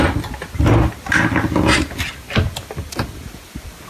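Several dull knocks and bumps, loudest in the first second or so and fading towards the end, as a large fifth-scale RC truck is turned over onto its side and its chassis and wheels bump against the tabletop.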